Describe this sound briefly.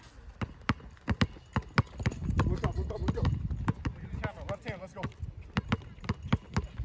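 Basketballs bouncing on a brick-paver court, dribbled one-handed by two players on the move.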